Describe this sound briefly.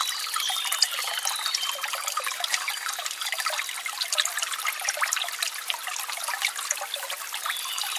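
Clear water trickling and babbling in a small spring-fed brook: a steady stream of fine splashes and drips.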